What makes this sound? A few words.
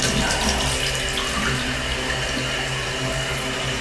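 water tap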